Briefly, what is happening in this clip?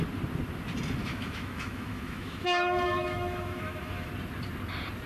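SM42 diesel shunting locomotive running steadily at low speed while hauling a string of open coal wagons, with occasional clanks and knocks from the wagons and their couplings.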